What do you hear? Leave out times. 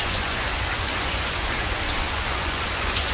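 Steady rain falling on grass and ground, an even patter made up of many small drop ticks.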